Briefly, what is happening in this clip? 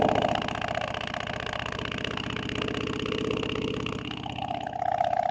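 Harley-Davidson V-twin engine running under way on the road.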